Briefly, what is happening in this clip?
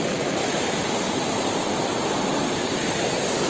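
Shallow stream rushing over rocks in small rapids: a steady, even rush of water.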